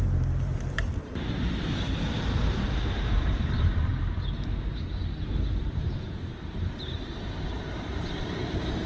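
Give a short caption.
Passing road traffic: a low rumble of car engines and tyres that swells and eases, with wind buffeting the microphone and a few sharp clicks.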